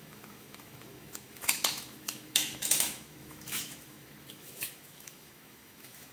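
Red store-bought slime being peeled out of its thin clear plastic container, with a cluster of sharp crackling clicks from plastic and slime about one and a half to two and a half seconds in and a few single clicks after. A faint steady hum lies underneath.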